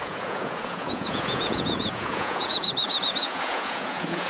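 Steady rush of sea water and wind around a moving boat. Two quick runs of high chirps come through it, about a second in and again around three seconds in, each six or seven chirps long.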